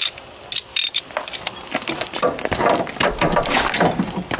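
Hand tools and small metal parts clinking and clicking as they are handled: a string of irregular sharp clicks.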